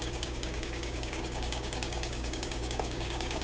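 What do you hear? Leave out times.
Handheld burnishing tool rubbed back and forth along a leather holster edge dressed with gum tragacanth: a steady scratchy rubbing as the edge is worked to a shine.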